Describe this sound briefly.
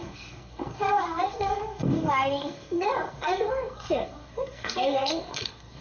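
A young child's voice, high-pitched and hard to make out, in short phrases of play-talk.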